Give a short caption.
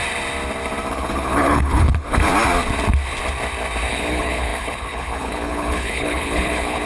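Off-road vehicle engine running at varying revs over a rough, rocky dirt trail, with wind and rumble on the microphone.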